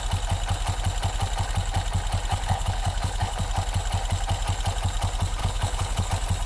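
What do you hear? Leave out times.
1951 Vincent Rapide's 998 cc V-twin engine running just after starting.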